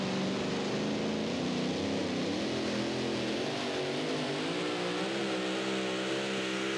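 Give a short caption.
Supercharged engine of a super modified two-wheel-drive pulling truck at full throttle through a pull.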